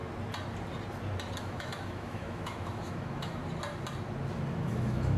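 Cutlery clinking and scraping against a plate while eating, a run of irregular light clicks. Under it runs a steady low rumble that grows louder near the end.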